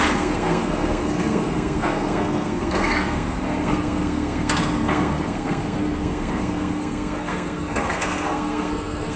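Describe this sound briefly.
Ship-to-shore container gantry crane at work: a steady machinery hum with irregular metallic clanks and knocks as a container on the crane's spreader is lowered onto a terminal tractor's trailer.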